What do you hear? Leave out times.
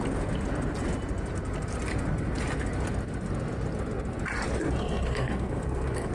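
A loaded touring bicycle being wheeled over rough ground, giving a few light clicks and knocks. Under it runs a low, steady rumble of distant highway traffic.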